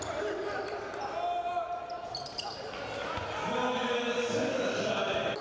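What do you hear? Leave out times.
Live basketball game sound in a gym: a ball bouncing on the hardwood floor among scattered knocks, with voices of players and spectators throughout.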